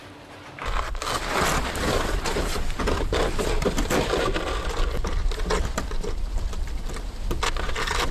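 Crunching and scraping on frozen, snow-covered ground with rustling tent fabric as a tent corner is pegged out by hand, starting about a second in with many small clicks and scrapes.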